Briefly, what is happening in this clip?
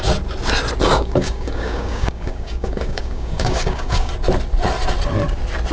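Razor saw cutting through balsa wood in quick, repeated back-and-forth strokes.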